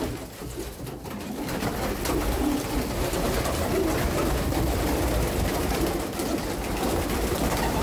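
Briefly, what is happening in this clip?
Several domestic pigeons cooing in an enclosed loft, with scattered short clicks and rustles and a low rumble underneath.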